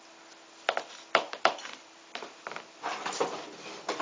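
Handling noise: a few separate knocks, then denser rustling and scraping with louder knocks near the end, as the camera is moved and set down low on the carpet.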